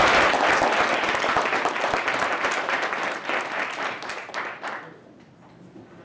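Audience applauding, a dense run of many hands clapping that dies away about four and a half seconds in.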